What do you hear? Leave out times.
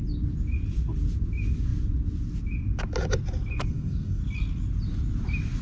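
Stray cat purring close to the microphone as it is stroked, a steady low rumble with the rustle and clicks of hands in its fur.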